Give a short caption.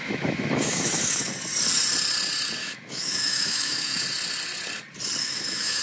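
Lathe gouge cutting into a large spinning redwood block: a continuous scraping hiss of wood being shaved away, broken by frequent brief gaps, over a faint steady hum from the lathe.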